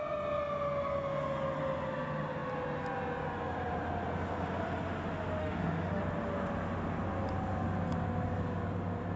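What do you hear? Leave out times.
Sirens of two Pierce fire trucks responding, one siren tone falling slowly and steadily in pitch throughout, with other siren tones higher up and a steady low engine rumble beneath.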